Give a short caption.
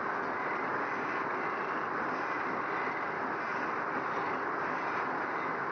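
Steam-powered circular sawmill running: a steady mechanical din from the saw rig and log carriage.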